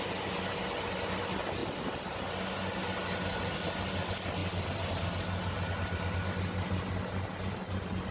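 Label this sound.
combine harvester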